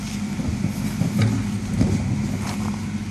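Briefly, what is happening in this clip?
A steady low hum under a rumbling wind noise on the microphone.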